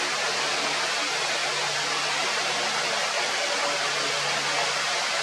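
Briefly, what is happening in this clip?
Steady rushing noise at an even level, like running water, with a faint low hum beneath it.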